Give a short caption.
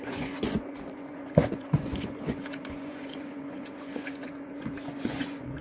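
A person chewing gummy fruit snacks.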